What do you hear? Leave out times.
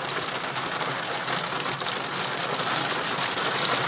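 Hail pelting a car's roof, bonnet and windscreen, heard from inside the cabin.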